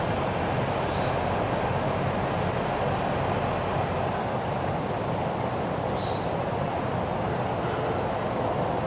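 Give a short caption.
Steady outdoor background noise: an even, constant hiss in the woods, with a few faint, short, high chirps scattered through it.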